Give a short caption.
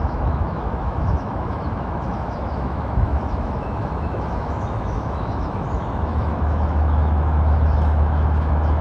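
Outdoor park ambience.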